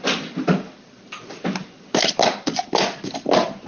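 Plastic sport-stacking cups being stacked and unstacked by hand on a stacking mat: a run of quick clacks, a few soft ones at first, then about three sharp ones a second from about one and a half seconds in.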